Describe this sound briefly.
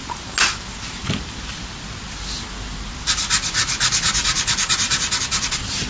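A few sharp clicks.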